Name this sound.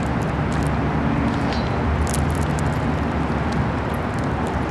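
ambient noise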